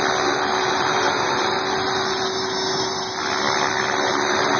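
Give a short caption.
Align T-Rex 450 Sport electric RC helicopter hovering: a steady high-pitched whine from its electric motor and drive gears, mixed with the whoosh of the spinning rotor blades.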